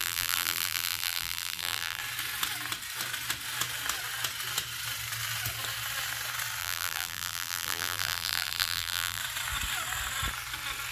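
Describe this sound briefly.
Elenco Mech 5 mechanical coding robot's small electric motor and plastic gear train whirring and clicking as it runs.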